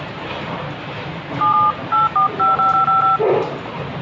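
Keypad tones from a Vsmart Joy 3 smartphone's dial pad as a number is tapped in. A quick run of short two-note beeps starts about halfway through, and the last several are all the same tone.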